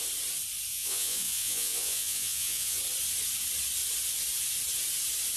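Neiko 31207A HVLP mini gravity-feed spray gun hissing steadily as it sprays paint onto a car bumper, with a short break about half a second in.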